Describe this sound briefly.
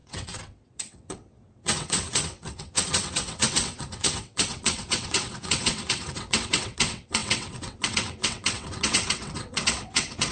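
1973 Facit-Odhner all-metal manual typewriter being typed on.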